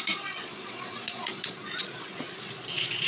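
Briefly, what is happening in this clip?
Egg frying in oil in a miniature aluminium frying pan.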